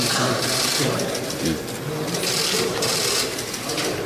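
Camera shutters firing in rapid bursts, four short runs of fast clicking, over a low murmur of voices.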